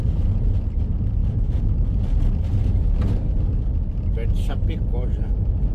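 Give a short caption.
Steady low rumble of a Mercedes-Benz Sprinter van's engine and tyres, heard from inside the cab while driving.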